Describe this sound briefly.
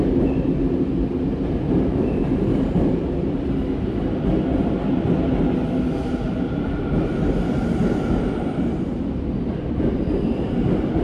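Tokyo Metro 10000 series subway train pulling out of the station.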